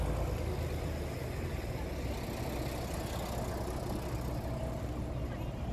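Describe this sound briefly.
Street traffic.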